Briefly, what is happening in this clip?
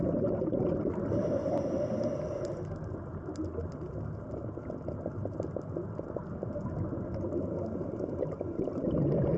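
Scuba diver breathing through a regulator underwater.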